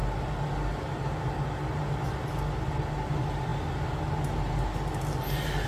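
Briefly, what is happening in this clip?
A steady low hum fills the background.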